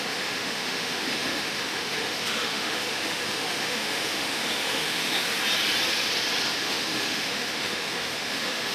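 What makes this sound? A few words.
motorcycle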